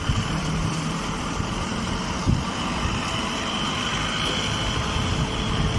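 Steady drone of running baling and shredding machinery, with a few low thumps near the start.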